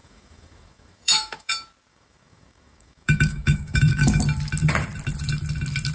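Large water beads (orbeez) tumbling into a cut-glass bowl, clinking against the glass and each other in a dense run of small clicks that starts about halfway through. Before that it is near silence apart from two short sharp clicks.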